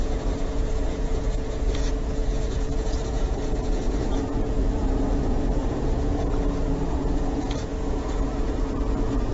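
Polychromos warm grey coloured pencil scratching on paper in small back-and-forth shading strokes, blending over earlier ink lines, with a faint steady hum underneath.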